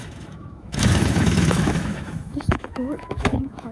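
A rapid flurry of hard knocks on a door, starting about a second in and lasting over a second, followed by a few scattered single thumps.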